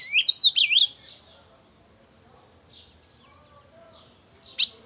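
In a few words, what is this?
grosbeak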